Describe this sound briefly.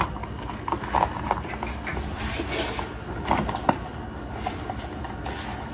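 Irregular light clicks and scrapes of a well pump pressure switch's plastic cover being handled and fitted onto the switch.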